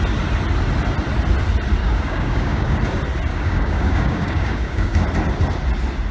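New York City subway train pulling away along the station track, its wheels rumbling on the rails and fading gradually as it recedes.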